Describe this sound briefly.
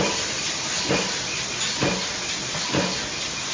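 Punch press cycling continuously, stamping parts from steel coil strip.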